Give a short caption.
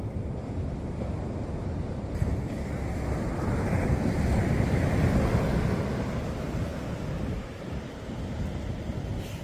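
Ocean surf breaking and washing on a beach, swelling and fading in slow surges, with wind buffeting the microphone.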